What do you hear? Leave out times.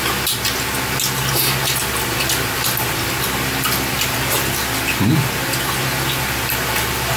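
Wet eating sounds of two people eating saucy octopus adobo with their hands: chewing, lip-smacking and sucking sauce off fingers, many small clicking smacks, over a steady low hum.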